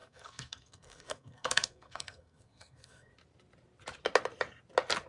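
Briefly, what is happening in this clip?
Tape-runner adhesive being rolled along the back of a cardstock panel, with paper rustling and scattered small crackles and taps as the panel is handled.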